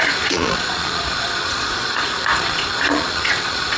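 A spoon stirring oxtail pieces in a pot of water, the liquid sloshing and splashing in a handful of short strokes, the loudest about half a second in, over a steady low hiss.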